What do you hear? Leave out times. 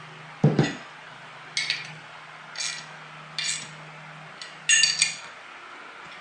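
A 10 mm open-end spanner clinking against the bolts and steel end plate of a Boss airbag assembly as the plate bolts are done up.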